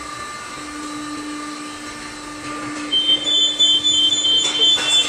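SPT299 spider crane's hydraulic power unit running with a steady hum while the outriggers are moved. About three seconds in, a high-pitched, slightly broken alarm-like tone starts up over the hum, with a brief rush of noise near the end.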